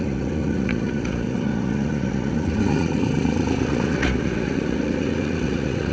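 Boat engines running at idle close by, with a brief rev and change of pitch about two and a half seconds in before settling to a new steady note. A few sharp knocks come over the engine noise.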